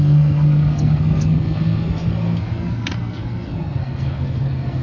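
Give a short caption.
Street traffic.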